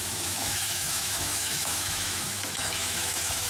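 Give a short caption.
Onions, green peas and ginger frying in oil in an aluminium kadhai, sizzling steadily. A slotted steel spoon stirring them gives a few sharp clicks against the pan.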